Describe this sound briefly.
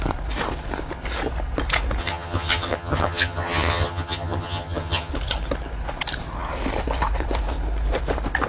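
Close-miked eating sounds of a person chewing mouthfuls of rice and pork belly, with many short wet clicks and smacks throughout over a steady low hum.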